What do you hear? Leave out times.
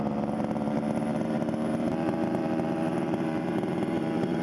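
Small two-stroke petrol engine of a 1/5-scale RC truck running steadily.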